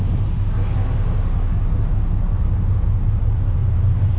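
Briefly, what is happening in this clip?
Ferry under way, heard from its open deck: a steady low engine rumble with an even rush of wind and water over it.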